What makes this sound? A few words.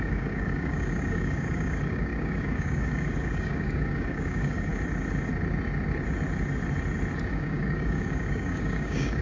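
medical equipment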